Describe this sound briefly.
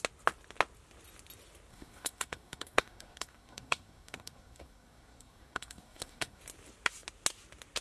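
A small smoky campfire of sticks crackling, with irregular sharp snaps and clusters of crackles as kindling is handled and fed to it.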